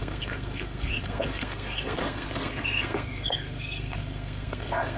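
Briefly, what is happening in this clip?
Outdoor ambience of small birds chirping, broken by a few sharp clicks or knocks.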